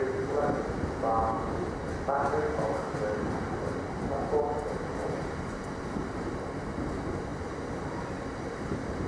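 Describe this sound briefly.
A Class 66 diesel freight train of coal hopper wagons rolling past at low speed over station pointwork, its wheels making a steady noise with no let-up.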